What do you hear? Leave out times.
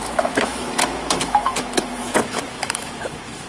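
A car heard from inside its cabin, pulling away and rolling across a railroad crossing: a low engine hum with irregular sharp clicks and knocks.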